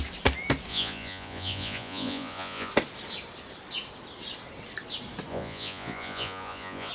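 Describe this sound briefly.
Birds chirping steadily in quick short notes.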